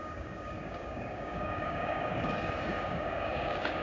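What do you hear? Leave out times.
Distant diesel locomotives hauling a double-stack container train, their engine rumble growing steadily louder as the train approaches, with a faint steady high whine over it.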